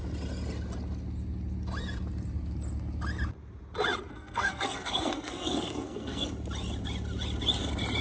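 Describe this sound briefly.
ARRMA Big Rock 6S RC monster truck's brushless motor whining high as it is driven hard and drifted on loose dirt. The pitch and loudness surge up and down with the throttle.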